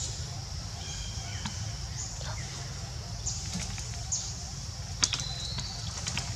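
Scattered short, high bird chirps and whistles over a steady low rumble, with a sharp click about five seconds in.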